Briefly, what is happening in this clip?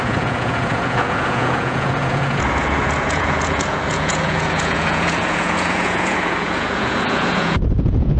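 Truck engine idling steadily, with voices in the background.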